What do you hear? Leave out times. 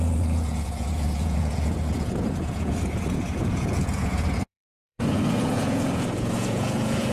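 Supercharged V8 of a 1974 Camaro Type LT pro street car running loud at idle.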